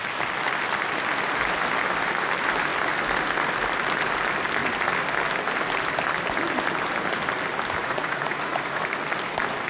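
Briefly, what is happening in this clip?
A large audience applauding.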